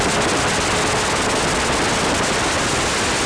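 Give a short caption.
Steady rush of wind and wet spray over an onboard superkart camera's microphone, loud and even.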